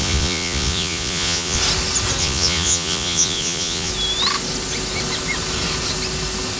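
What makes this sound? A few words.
bird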